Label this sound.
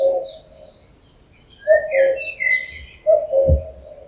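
cuckoo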